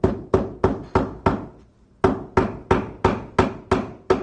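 Claw hammer driving nails through a steel belt-splice template into a wood plank, a quick run of sharp, even blows about three a second, with a short pause just under two seconds in before a second run.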